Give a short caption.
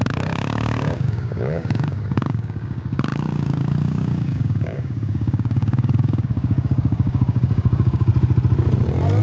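Several sport quad (ATV) engines running and revving as the quads ride around close by. The pitch rises and falls again and again with the throttle.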